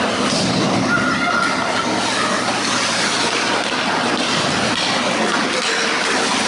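Youth ice hockey play in an echoing indoor rink: steady scraping of skates on the ice, with scattered sharp clacks of sticks and puck.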